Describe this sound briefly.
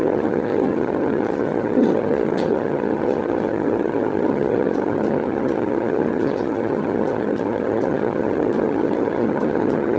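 Scattered light metallic clicks and clinks as the thin titanium panels of a folding wood-burning camping stove are handled and fitted together at their hinges, about ten in all, over a steady background rumble.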